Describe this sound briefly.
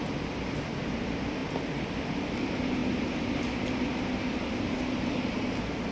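Steady drone of a running engine.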